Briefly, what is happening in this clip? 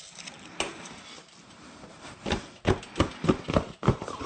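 A folding cart's fabric liner rustling and thumping as hands pull it over the aluminium frame and smooth it flat.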